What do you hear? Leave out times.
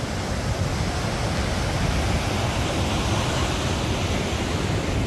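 Ocean surf breaking and churning into whitewater, a steady rush of waves heaviest in a low rumble.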